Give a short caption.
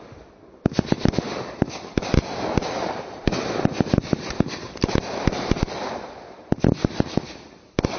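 Consumer firework cake firing volley after volley: hissing tails, sharp pops and dense crackling from the bursting stars, broken by several short lulls.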